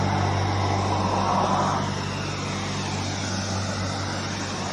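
Steady road traffic noise with a vehicle passing by in the middle. A low sustained note from just before slowly fades out under it.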